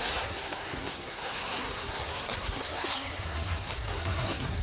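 Several people wading through shallow water, their steps splashing and sloshing irregularly, under a steady low rumble of wind on the microphone.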